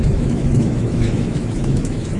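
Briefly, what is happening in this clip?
Heavy thunderstorm rain and muddy runoff rushing along a flooded street. First comes a steady hiss of rain and running water.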